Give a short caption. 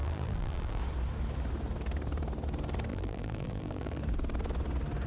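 British Army Apache AH Mk1 attack helicopter running, its main rotor beating steadily over the drone of its turboshaft engines.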